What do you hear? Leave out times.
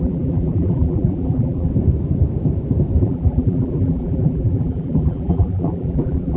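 Passenger train coaches running past close by: a steady low rumble of steel wheels on the rails.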